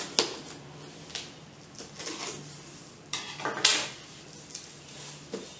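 A cardboard shipping box being opened by hand: a knife scraping through the packing tape, then the cardboard flaps rustling and scraping as they are pulled open, with a few short sharp knocks, the loudest a little before four seconds in.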